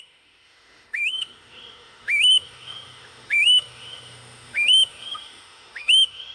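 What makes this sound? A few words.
bird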